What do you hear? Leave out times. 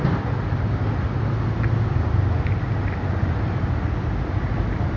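Steady road traffic noise: a vehicle's low engine rumble with a rushing hiss.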